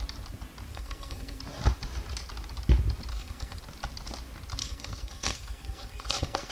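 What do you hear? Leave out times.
Gloved hands opening and handling a cardboard 2014 Select Football trading-card box and its packs: irregular clicks, taps and rustles of cardboard and wrapper, with a few sharper thumps.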